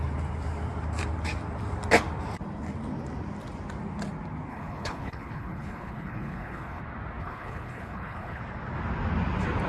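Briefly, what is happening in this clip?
Car engine idling, a low steady hum.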